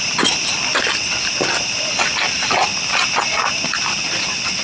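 Steady high-pitched drone of forest insects, with irregular scuffing footsteps on a dry, dusty dirt trail.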